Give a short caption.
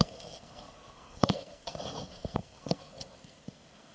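A run of irregular sharp knocks and clicks.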